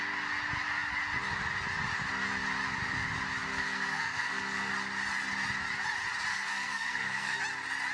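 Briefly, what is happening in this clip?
A large flock of snow geese calling in flight: a dense, unbroken chorus of honking from hundreds of birds at once.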